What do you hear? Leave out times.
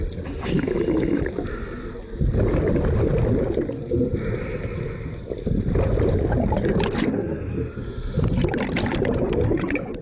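Scuba diver breathing through a regulator underwater.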